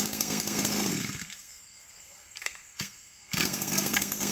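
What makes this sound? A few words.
brush cutter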